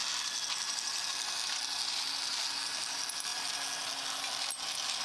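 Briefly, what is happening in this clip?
Toy train of a motorized Christmas village ornament running around its circular track.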